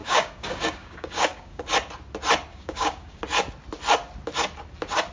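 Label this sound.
paint scraper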